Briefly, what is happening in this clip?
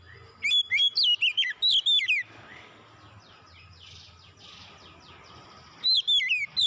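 Male Oriental magpie-robin singing loudly.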